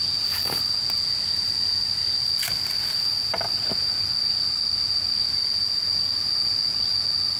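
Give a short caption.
Insects droning on one steady high-pitched note.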